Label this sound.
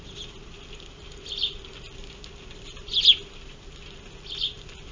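sparrow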